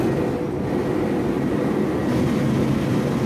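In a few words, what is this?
pressing machine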